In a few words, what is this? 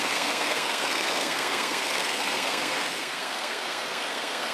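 stream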